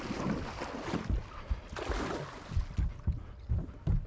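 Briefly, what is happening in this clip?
Hooked musky thrashing at the surface beside the boat, splashing water in repeated bursts, with many short low thumps mixed in.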